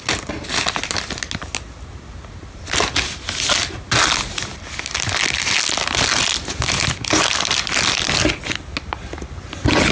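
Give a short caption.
Clear plastic packaging bags being handled by hand, crinkling and tearing in irregular bursts with short pauses.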